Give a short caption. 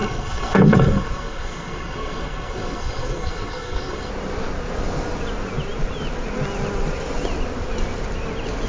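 Honey bees buzzing around a comb-laden hive frame held out of the hive, a steady dense hum.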